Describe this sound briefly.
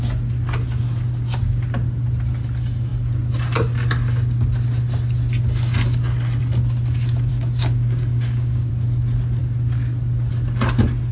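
Scattered light scratches and clicks as a Himalayan cat and a person's hand play on a white wire closet shelf.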